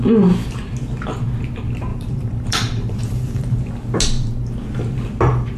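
Wet mouth sounds of someone eating rotisserie chicken with their fingers: a short hummed "mm" at the start, then three sharp wet smacks spaced about a second and a half apart, over a low steady hum.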